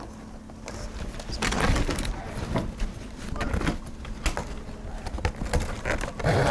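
Plastic baling straps being worked and pushed through a woven plastic-strap basket: rustling and scraping in short stretches, with a few sharp clicks and ticks in between.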